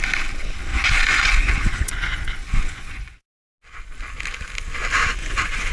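Rustling, scraping handling noise from a camera held close to a skier's face and gloves, with a low rumble under it; the loudest stretch comes just over half a second in. It drops to silence for about half a second a little past the middle, then resumes.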